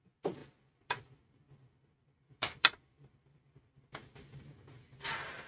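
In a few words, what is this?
pancake batter sizzling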